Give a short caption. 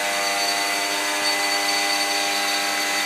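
Small electric blower on a homemade tire-to-syngas rig running steadily, giving an even whining hum.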